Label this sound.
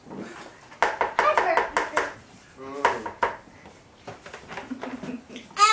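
kitchen utensils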